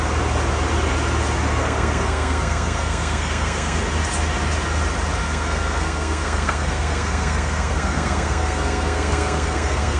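Crane's engine running steadily, a low, even rumble.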